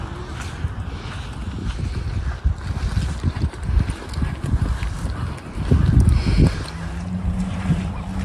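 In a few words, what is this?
horse hooves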